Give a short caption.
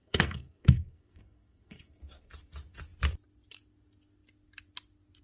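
Irregular plastic clicks, knocks and clatter as a DeWalt cordless impact driver is taken apart by hand: its housing halves are pulled open and parts are set down on a concrete floor.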